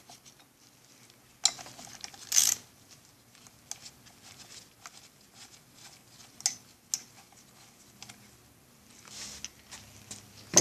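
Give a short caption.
Ratchet wrench clicking in a long run of quick strokes as it backs off a nut holding the pull starter on a Johnson 9.5 HP outboard.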